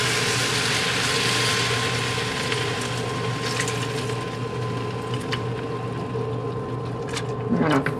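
Milk poured from a plastic jug into a hot skillet of vegetables and flour-butter roux, hissing and splashing as it hits the pan. The hiss fades after about three seconds as the milk spreads through the pan, and a few light clicks follow.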